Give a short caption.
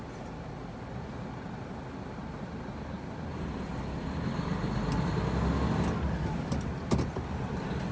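Truck engine and road noise heard from inside the cab as the truck drives and gathers speed.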